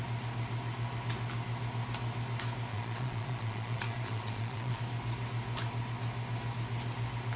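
Low steady hum that pulses fast and evenly, with faint, irregular clicks over it.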